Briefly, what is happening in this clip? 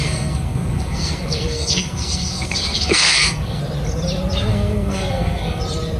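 Outdoor ambience.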